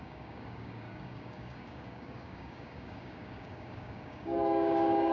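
Approaching diesel freight locomotives rumble steadily. About four and a half seconds in, the lead Union Pacific locomotive's air horn starts, a loud chord of several steady notes held to the end.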